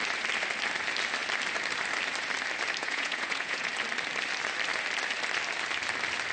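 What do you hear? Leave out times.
Audience and orchestra applauding in a concert hall: a long, dense round of clapping that slowly dies down.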